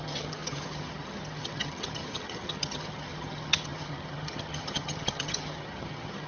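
Hair-cutting shears snipping through hair in short, crisp, irregular snips, which thin out about five seconds in. A low steady hum runs underneath.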